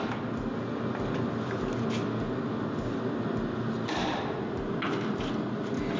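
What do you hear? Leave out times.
Ratchet wrench and hand tools working the mounting bolts of a car's heavy rear bumper: irregular metallic clicks and knocks, a few sharper ones spread through, over a steady background hum.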